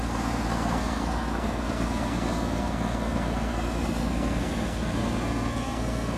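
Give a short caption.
Hayabusa-class missile boat under way at speed: a steady low hum of its gas turbines and waterjets with the rush of its bow wave and wake.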